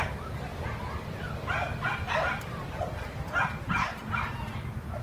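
A dog vocalising in short pitched bursts, several times in a few clusters, over a steady low rumble.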